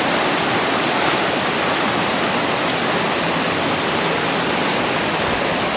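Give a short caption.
Fast mountain stream rushing over boulders and stones: a steady, even sound of running water.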